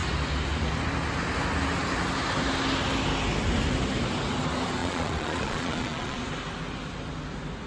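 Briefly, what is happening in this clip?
Strong wind and rain: a steady rushing hiss, with wind rumbling on the microphone and swelling now and then.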